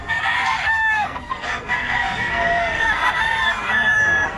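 Several gamecock roosters crowing at once, their long crows overlapping one after another.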